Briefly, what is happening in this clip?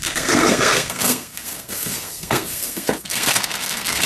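Unboxing noise: cardboard box flaps and a plastic bag rustling and crinkling.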